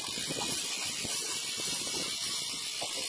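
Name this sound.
fishing reel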